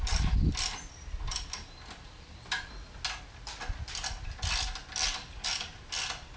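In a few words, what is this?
ratchet wrench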